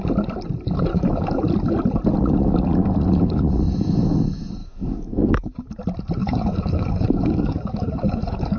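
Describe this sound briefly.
Scuba diver breathing through a demand regulator underwater.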